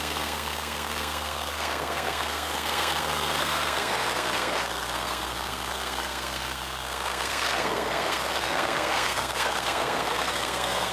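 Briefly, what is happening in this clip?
Engine of a small aircraft running steadily in flight, with wind rushing over the microphone.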